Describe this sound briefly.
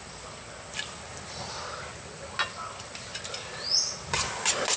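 Eating sounds.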